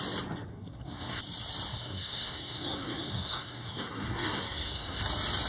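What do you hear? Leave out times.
Blue painter's tape being peeled off the edges of a painting on paper.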